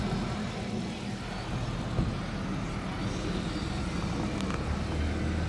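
2014 Honda Accord idling: a steady low hum that grows a little stronger near the end as the front of the car comes close, with a couple of faint clicks.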